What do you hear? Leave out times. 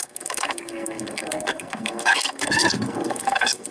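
Irregular clicking and rattling of metal parts as a circular saw fitted with a beam-cutter chain bar is handled and turned over, the loose chain and bar knocking against the saw.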